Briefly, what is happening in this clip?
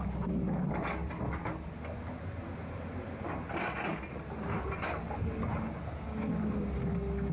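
Diesel engine of a JCB earthmover running steadily, with a held whine rising in and out and several sharp knocks and scrapes of the machine working rock and soil.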